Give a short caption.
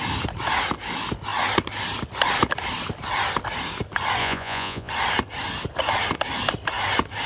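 Upright hand pump inflating an inflatable kayak.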